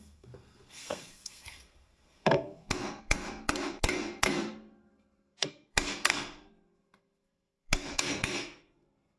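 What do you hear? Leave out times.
Ratchet wrench clicking in quick runs of strokes with short pauses between, as the bolts are tightened to draw the motor pulley into its bushing.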